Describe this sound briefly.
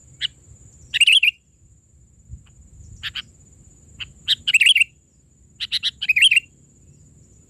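Sooty-headed bulbul calls: loud, sharp chirps in short scattered bursts.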